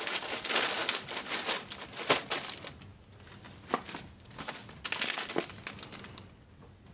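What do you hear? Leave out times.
Clear plastic bags crinkling and rustling as a garment is handled and packed, with a few sharp crackles.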